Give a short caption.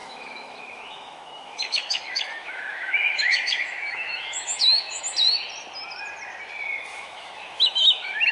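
Songbirds singing.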